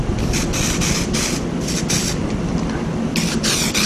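Aerosol can of dark gray SprayMax primer spraying in short hissing bursts, a few brief ones first and then longer, closer-spaced ones near the end, sprayed through a hole in cardboard to leave a soft edge.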